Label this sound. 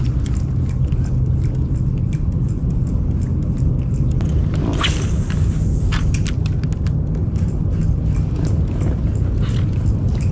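rumble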